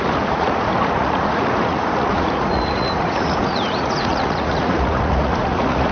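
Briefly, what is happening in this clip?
Steady rush of flowing stream water.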